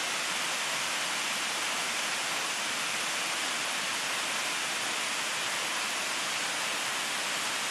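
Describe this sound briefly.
Waterfall, heard up close: a steady, loud rush of water plunging onto rocks and splashing down the stream below.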